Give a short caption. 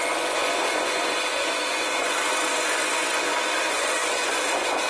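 Graphite pencil scratching across drawing paper in shading strokes, with a few soft knocks and rustles as the sheet is handled and turned.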